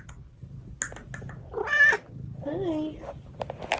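A pet cat meowing twice: a short, higher meow about two seconds in and a lower, arching one about a second later.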